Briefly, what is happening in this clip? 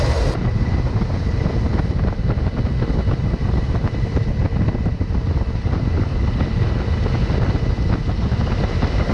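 Loud, steady roar of aircraft engines with heavy low rumble.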